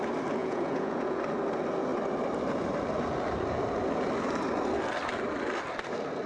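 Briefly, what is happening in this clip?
Skateboard wheels rolling steadily over smooth pavement.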